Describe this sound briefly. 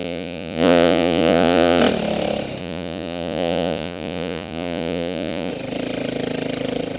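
KTM 450 dirt bike's single-cylinder four-stroke engine being ridden off-road, revving up and down with the throttle.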